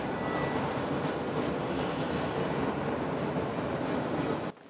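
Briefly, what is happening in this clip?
Steady outdoor background noise from a high-rise balcony, an even rushing wash with a low rumble, like distant city traffic and wind.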